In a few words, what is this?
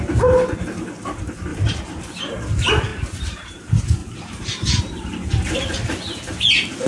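dog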